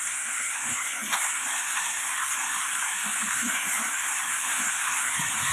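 Shallow monsoon stream rushing and splashing over bare rock slabs, a steady hiss of running water. A few low rumbling bumps on the microphone come near the end.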